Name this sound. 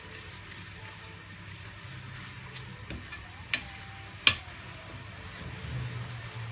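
frying pan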